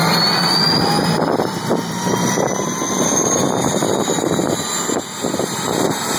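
Helicopter turbine engine spooling up, its whine rising slowly in pitch, with gusty wind buffeting the microphone.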